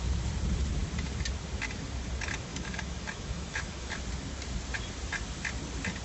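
Light, irregular ticks, about two or three a second, beginning about a second in, over a low steady rumble.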